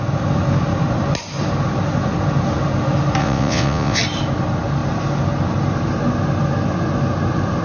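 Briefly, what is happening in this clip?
Kitchen sounds of a pan of beef stroganoff being stirred with a wooden spatula on an induction hob, over a steady hum.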